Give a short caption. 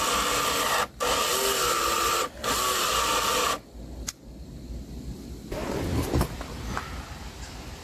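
Small clicks of a power mirror switch and its wiring being handled.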